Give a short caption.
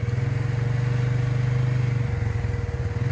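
ATV engine running under way, its speed rising and falling repeatedly as the throttle is worked.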